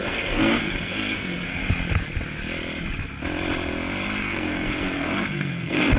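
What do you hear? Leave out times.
Motocross bike engine heard close up from a camera mounted on the bike, revving up and falling back again and again under hard acceleration, with knocks and rattles from the bike over the bumps of the track.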